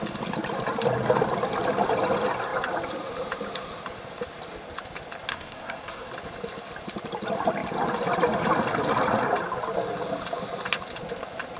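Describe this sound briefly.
Scuba diver breathing through a regulator underwater.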